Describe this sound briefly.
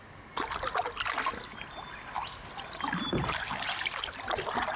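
Kayak paddling: paddle blades splashing and water sloshing around the hull, with scattered light knocks.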